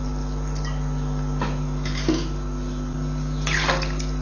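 Chana masala curry bubbling in a pan just after hot water has been added, with a few soft pops a couple of seconds apart over a steady low hum.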